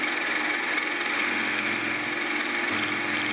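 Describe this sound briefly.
Small milling machine running steadily, its spindle driving a homemade hardened drill-rod cutter that cuts the teeth of a small 14-tooth helical gear.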